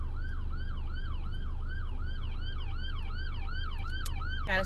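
Emergency vehicle siren on a fast yelp: a wavering wail repeating about three times a second, holding steady in loudness, over the steady low rumble of the car.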